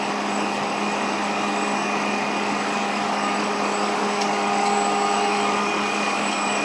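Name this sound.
motor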